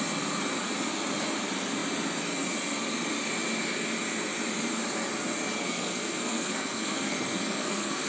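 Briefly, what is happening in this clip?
Robot vacuum cleaner running, its suction fan making a steady, even whirring hiss with a faint high whine.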